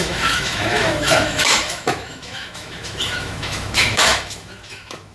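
Xiangqi pieces clacked down onto a wooden board, two sharp clacks, the first about one and a half seconds in and the second about three and a half seconds in, with a few lighter taps around them.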